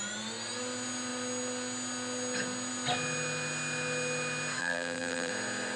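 CNC router spindle motor spinning up, its whine rising in pitch and settling to a steady speed within the first second, then running steadily. A couple of brief clicks come around the middle, and a second tone joins for about a second and a half as the axis motors lower the end mill toward the brass blank.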